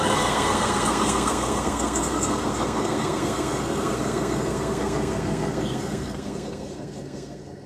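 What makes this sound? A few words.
truck engine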